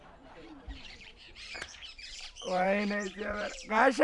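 Loud wordless vocal calls: a pitched call held in two parts about three seconds in, then a call that falls in pitch at the very end, over faint earlier chirps.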